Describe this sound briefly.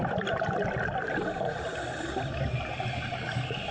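Scuba divers breathing through regulators underwater.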